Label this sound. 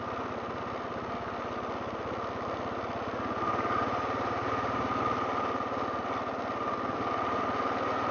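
motorcycle engine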